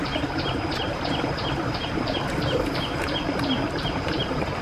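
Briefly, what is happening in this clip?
Water in a rocky stream running steadily.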